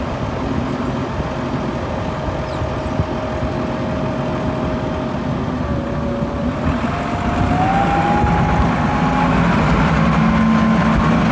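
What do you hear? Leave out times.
Kalmar DC13-600 heavy forklift running, with a low engine note and a thin steady whine.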